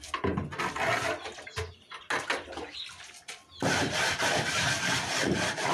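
Wooden hand float scraping in repeated strokes over a freshly poured, still-damp concrete floor, smoothing the surface. The rubbing drops out for a moment about two seconds in, broken by a sharp knock, then picks up again and runs steadily from about four seconds in.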